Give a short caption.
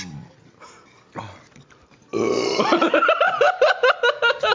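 A few light clinks of metal chopsticks in a pan.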